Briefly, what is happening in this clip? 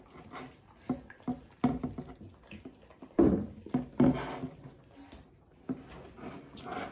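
Two dogs lapping and eating soup from bowls: wet licking and chewing with irregular clicks and knocks as their tongues and muzzles hit the bowls.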